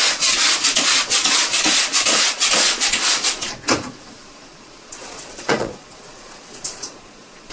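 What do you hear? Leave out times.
Hand spray bottle of soapy water misting a window pane in quick repeated squirts, as the glass is wetted before squeegeeing.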